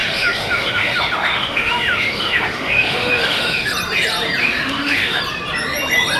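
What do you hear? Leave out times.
Caged white-rumped shamas (murai batu) singing without a break, several birds at once, in a dense tangle of rapid chirps, whistles and harsh squawks.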